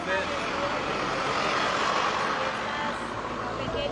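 A road vehicle passing by, its engine and tyre noise swelling to a peak about halfway through and then fading.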